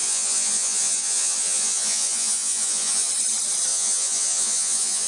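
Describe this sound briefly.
CO2 laser cutter cutting and engraving plywood, heard as a steady high air hiss from the air assist blowing through the cutting head and the fume extraction.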